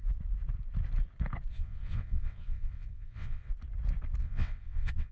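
Irregular knocking and rubbing of a GoPro housing strapped to a walking small dog's back, jostled with each step, over a steady low rumble of handling and wind. A sharp click comes about five seconds in, followed by a short quieter stretch.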